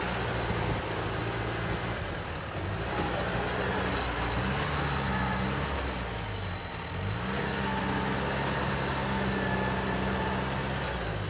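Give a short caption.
John Deere tractor's six-cylinder diesel engine working hard, pulling sugar beet trailers through deep mud, its note rising and falling with the load. A thin high whine rides over the engine throughout.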